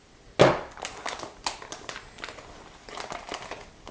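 Thick plastic outer pouch of a Norwegian Arctic Field Ration crinkling and tearing as it is pulled open by hand at a knife cut. There is one loud crackle a little under half a second in, then a run of smaller crinkles.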